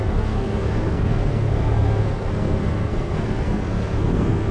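Hyosung 250cc motorcycle riding in traffic: steady engine hum with road and wind noise.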